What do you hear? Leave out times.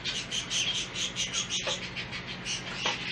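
Small birds chirping.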